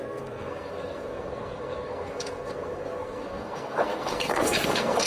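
Steady mechanical hum, then a much louder rushing, rattling run of noise that builds about three and a half seconds in and peaks near the end.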